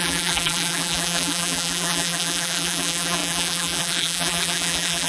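Nissan Pixo's three-cylinder petrol engine idling steadily after its throttle body was cleaned, which the owner takes to have cured its unstable, hunting idle.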